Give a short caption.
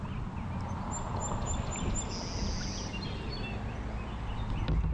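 Steady low rumble of river water around a kayak, with birds chirping and calling high overhead.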